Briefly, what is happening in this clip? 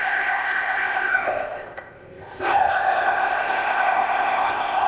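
Voices from the stage and the crowd holding long shouted notes in a chord. Each sags in pitch and breaks off.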